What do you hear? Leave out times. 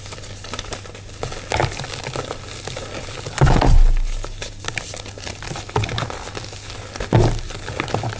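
Reformed gym chalk crunching and crumbling as hands squeeze, break and rub it, with dry powder sifting through the fingers. The crackling runs on.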